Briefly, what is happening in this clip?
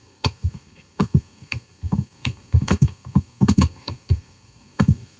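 Typing on a computer keyboard.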